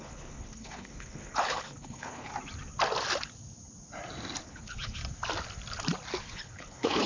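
A hooked northern snakehead thrashing at the water's surface beside a kayak: about four separate splashes, roughly two seconds apart.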